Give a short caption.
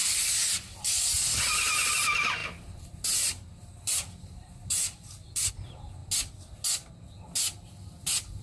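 Airless paint sprayer hissing as paint is sprayed onto barn siding. First come long steady passes.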